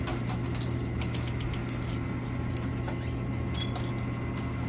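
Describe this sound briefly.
Quarter pusher arcade machine running with a steady low hum.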